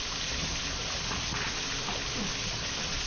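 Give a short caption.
Steady hiss of a shallow creek's water running over a rocky bed, with a few faint clicks of footsteps on loose shale.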